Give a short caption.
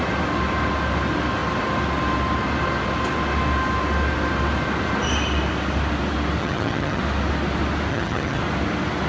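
Heavy industrial machinery noise from an overhead crane and pit furnace lifting a red-hot gear forging.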